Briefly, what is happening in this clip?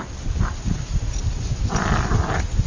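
Two dogs growling in play as they tug at a plush toy, a tan dog and a black-and-white puppy, with much of the noise coming from the puppy.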